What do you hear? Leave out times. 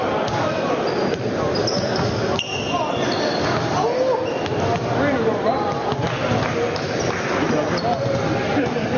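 Basketballs bouncing on a hardwood gym floor amid a steady hubbub of many indistinct voices, echoing in a large gym.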